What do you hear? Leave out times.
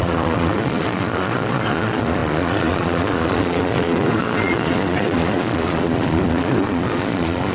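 Double-stack intermodal container train passing at close range: the steady rumble of the well cars.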